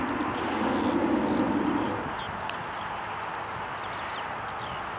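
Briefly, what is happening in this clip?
Distant Embraer 195 airliner's turbofan engines (GE CF34-10E) running on the runway.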